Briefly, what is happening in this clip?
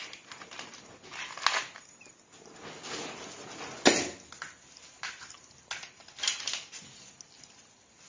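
A large knife chopping crabs in half on a wooden block.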